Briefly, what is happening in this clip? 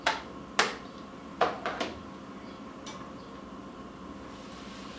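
Kitchen utensils and objects knocking and clattering against a frying pan on a gas stove.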